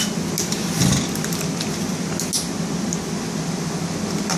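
Camera gear being handled: scattered small clicks and a light knock about a second in as a lens and caps are worked onto a Nikon D7100 DSLR body. A steady low hum runs underneath.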